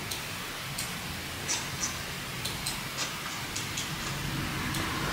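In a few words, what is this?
computer mouse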